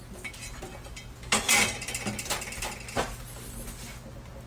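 Small pressed-steel camping griddle knocking and clattering a few times as it is handled and set down after washing at a stainless steel sink, the loudest knocks about one and a half seconds in.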